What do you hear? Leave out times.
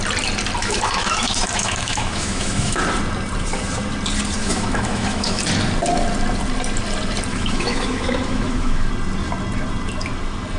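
Water running from a tap into a ceramic washbasin and splashing over hands being washed.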